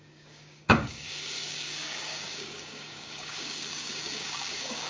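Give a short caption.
A washbasin tap turned on with a sharp click.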